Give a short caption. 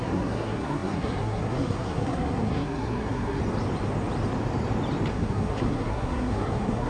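Steady low outdoor rumble with faint, scattered short chirps of distant birds.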